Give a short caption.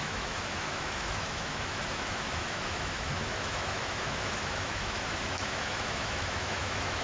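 Steady heavy rainfall, a constant even hiss of rain on surfaces.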